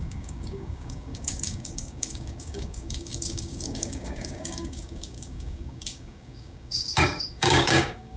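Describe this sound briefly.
Multi-wire soap cutter being pressed down through a loaf of soap: faint, soft crackling and scraping as the wires pass through the bar.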